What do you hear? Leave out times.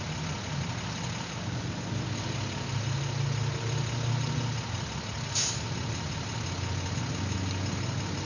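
Heavy vehicles idling in street traffic.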